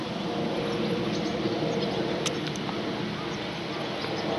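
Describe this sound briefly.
Outdoor field ambience: a steady rushing noise with a faint low hum and scattered short, high chirps.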